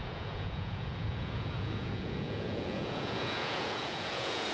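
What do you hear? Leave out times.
Airbus A321 twin jet engines at full takeoff thrust: a steady heavy rumble with a thin high fan whine as the airliner rolls towards the microphone.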